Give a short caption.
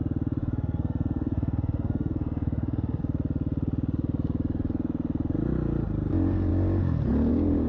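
KTM 350 EXC-F's single-cylinder four-stroke engine under way.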